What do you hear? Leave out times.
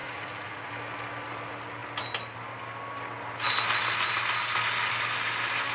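Chilli and tomato paste sizzling and bubbling in hot oil in a nonstick frying pan.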